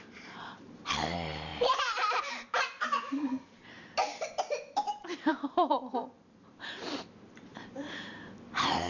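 A toddler laughing hysterically in repeated fits, set off by an adult's low, rough growl. The growl comes about half a second in and again near the end, with the laughter between.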